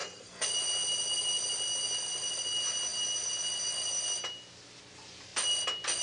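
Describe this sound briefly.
Toy ringing with a high, alarm-clock-like tone. It comes in a string of short rings.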